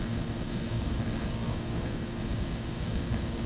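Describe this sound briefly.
Steady electrical hum with hiss, with a faint high whine wavering up and down in pitch.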